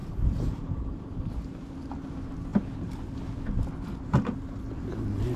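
A small motor on the boat humming steadily over a low wind rumble on the microphone, with two sharp knocks from handling in the boat, about two and a half and four seconds in.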